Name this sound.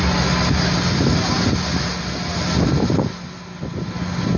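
wind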